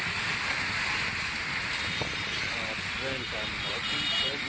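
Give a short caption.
Bajaj Pulsar NS motorcycle riding through city traffic: a steady rush of engine, road and wind noise.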